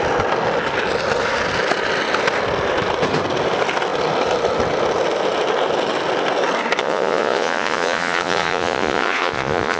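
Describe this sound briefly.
Skateboard wheels rolling steadily over concrete, a continuous rough rumble, with a few sharp knocks here and there.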